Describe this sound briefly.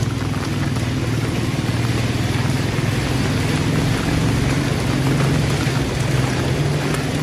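Steady rain falling, with a continuous low rumble underneath.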